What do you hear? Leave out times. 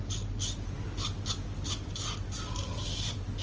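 Gillette double-edge safety razor scraping through a day's stubble under shaving-soap lather, in runs of short, quick strokes with brief pauses between them.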